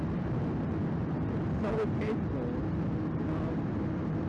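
Steady wind rush and the engine of a 2008 Honda CBR1000RR, an inline-four sportbike, cruising at highway speed.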